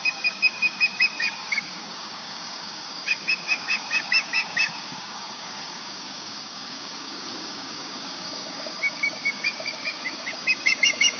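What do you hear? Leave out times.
Juvenile osprey calling: five bouts of rapid, high-pitched chirps repeated in quick series.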